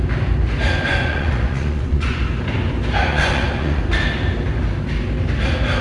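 Sharp, forceful exhales in time with shadow-boxing punches, coming every second or so in short irregular bursts over a steady low hum.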